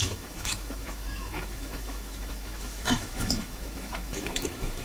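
Close-up hand-eating sounds: a handful of sharp wet clicks and smacks from the mouth and from fingers working rice and crunchy fried topping on a steel plate, over a steady low hum.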